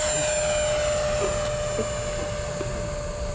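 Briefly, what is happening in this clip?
Electric ducted-fan whine of an FMS 80 mm BAE Hawk RC jet.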